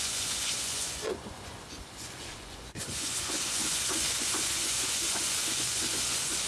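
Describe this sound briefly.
Sliced onions sizzling steadily in a hot frying pan, with a few sharp knocks of a wooden spoon against the pan as they are stirred.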